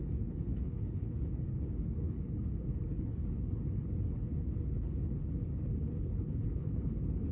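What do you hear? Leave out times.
Airbus A320 cabin noise on final approach: a steady low rumble of the engines and rushing air, heard inside the cabin.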